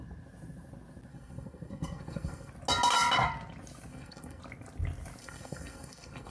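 A metal pot lid clanks and rings against the cooking pan about two and a half seconds in, over faint low background noise. A softer, duller knock follows about two seconds later.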